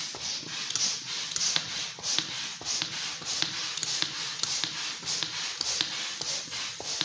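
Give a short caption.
Latex balloon deflating: air rushes out through its neck with a hiss and a rapid, irregular flapping rattle.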